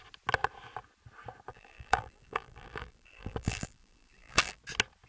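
Wind buffeting a harness-mounted camera during a tandem paraglider landing, crossed by short sharp knocks and scrapes of the harness and camera mount, the loudest about four and a half and five seconds in as the pair come down onto the grass.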